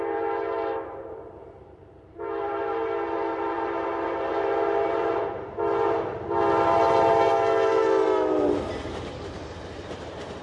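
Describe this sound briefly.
Amtrak GE Genesis diesel locomotive's multi-chime air horn blowing the grade-crossing signal: long, long, short, long.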